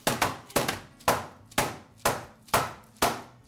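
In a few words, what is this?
baking tray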